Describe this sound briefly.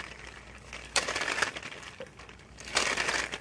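A Jacob's ladder (click-clack toy) of small cardboard candy boxes joined by ribbons, filled with candies, flipped over and over.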